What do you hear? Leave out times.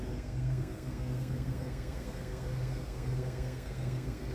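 Scania S tractor unit's diesel engine idling, a steady low hum.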